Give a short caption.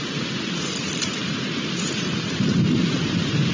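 Outdoor ambience.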